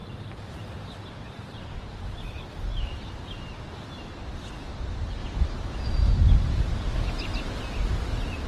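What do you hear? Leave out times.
Birds chirping.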